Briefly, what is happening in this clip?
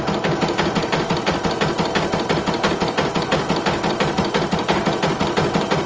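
CNY E900 portable computerised embroidery machine stitching a design: a fast, even run of needle strokes as the hoop steps under the needle. It is running smoothly on its test stitch-out after a mainboard replacement.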